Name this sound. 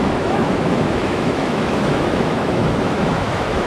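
ocean waves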